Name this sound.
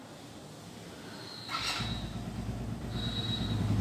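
motorcycle engine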